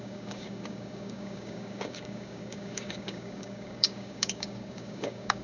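Small sealed plastic gouache cups clicking and tapping against each other and a plastic storage tray as they are picked up and set in place: light, irregular clicks with pauses between, over a faint steady hum.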